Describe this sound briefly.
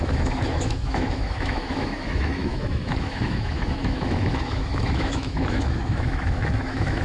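Mountain bike rolling downhill on a loose gravel and dirt track: tyres crunching over stones, the bike rattling with scattered knocks over bumps, and wind rumbling on the camera microphone.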